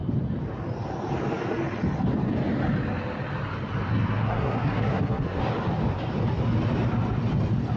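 Motorbike engine running with road noise as a xe lôi cargo cart is ridden, growing louder about a second in.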